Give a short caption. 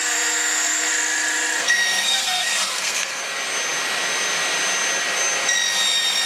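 Small metal lathe running with a steady whine as a cutting tool turns down a round wooden rod.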